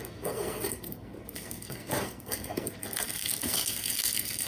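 Scissors cutting the plastic shrink-wrap on a cardboard toy box, with the wrap crinkling and the box being handled. There are a few sharp clicks, the clearest about two seconds in and about four seconds in.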